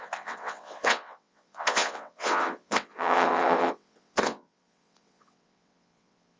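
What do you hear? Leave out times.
Metal card tin being handled and opened: a run of clicks, knocks and scrapes as the lid comes off and the foil-wrapped card box is slid out.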